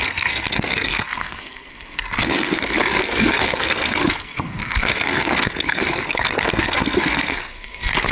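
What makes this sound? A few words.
water splashing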